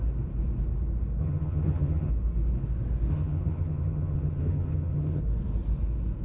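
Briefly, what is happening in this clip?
Steady low rumble of a car driving at road speed, its engine and tyres on smooth new asphalt heard from the moving car, with no distinct events.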